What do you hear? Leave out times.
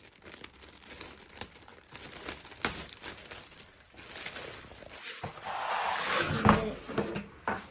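Laptop packaging being torn open and handled.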